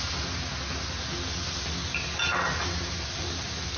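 Food sizzling steadily in a frying pan on a gas stove as it is stirred, with a brief clatter of a utensil against the pan about two and a half seconds in.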